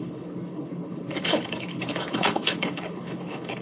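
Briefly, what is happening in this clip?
Irregular light clicks and ticks of a hand screwdriver turning the mounting screws of light switches in a wall box, with metal switch straps being handled, over a steady low hum.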